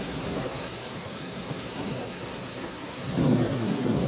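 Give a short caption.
Thunder rumbling over steady rain.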